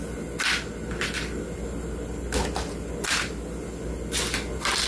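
About five light clicks and clatters of small items being handled and set into a wire basket in a kitchen drawer, the loudest a little past three seconds in.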